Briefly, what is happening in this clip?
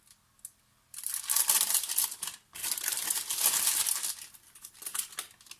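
Baking paper crinkling and rustling in irregular bursts as it is lifted and pulled to roll up a cream-filled sponge cake.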